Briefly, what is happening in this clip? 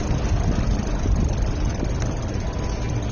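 City street ambience.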